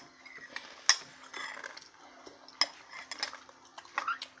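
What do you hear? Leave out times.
Metal spoon clinking and scraping against a porcelain bowl in quick, irregular taps, with eating sounds in between and a faint steady hum underneath.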